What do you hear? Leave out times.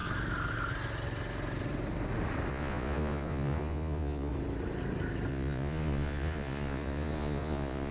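Go-kart engine heard from on board at racing speed, its pitch rising as the driver accelerates and falling when he lifts for corners.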